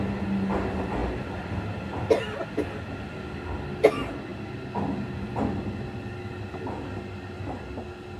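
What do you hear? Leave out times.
Inside a JR Kyushu 305 series electric train's motor car while it runs.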